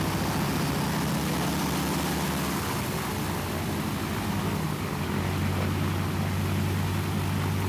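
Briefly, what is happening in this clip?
Ilyushin Il-14T's Shvetsov ASh-82T radial piston engine running up on the ground, its propeller turning. It runs steadily at high power.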